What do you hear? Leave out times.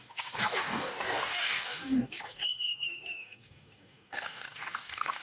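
Whopper Plopper topwater lure being retrieved across still water, its spinning tail giving a gurgling, trickling plop in stretches that start and stop. Scattered short clicks and a steady high-pitched whine sit under it.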